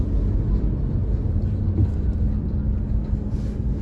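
Suzuki Jimny 5-door's 1.5-litre four-cylinder engine pulling away from a standstill on a steep climb at low revs, heard from inside the cabin as a steady low rumble with an even hum.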